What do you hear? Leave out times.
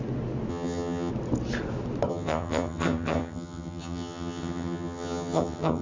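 Wood chisel struck with a mallet in several short runs of sharp taps, chopping down the sides of a dado in white oak to reach depth.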